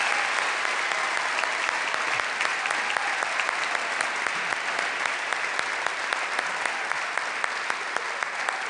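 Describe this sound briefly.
Audience applauding.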